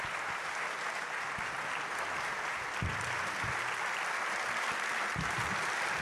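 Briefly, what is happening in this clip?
A large theatre audience applauding steadily to welcome a guest onto the stage, with a few faint low thumps under the clapping.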